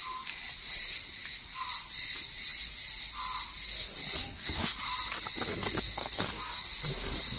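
Steady high-pitched insect chorus, with a few soft scuffs and rustles about halfway through as two kittens play-fight on stones and gravel.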